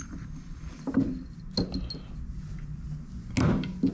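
Metal grinder parts, the burr holder and burr of a Mythos Basic, handled and set down on the bench: a few knocks and light metallic clinks, the loudest knock about three and a half seconds in.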